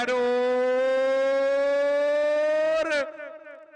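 A man's long, loud, drawn-out shout held on one note over a public-address system, rising slightly in pitch for about three seconds. It cuts off with a short echo.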